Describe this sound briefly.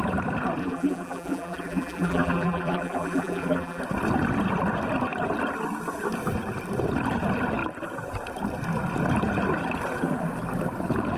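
Steady bubbling, gurgling water noise heard through an underwater camera, with the bubbles of scuba divers' exhaled breath.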